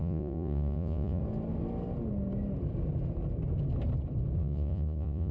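Inside a Peugeot 16-valve rally car at speed on gravel: the engine runs hard under load, its pitch climbing and then dropping away about two seconds in, over a constant rumble of tyres on the loose gravel road.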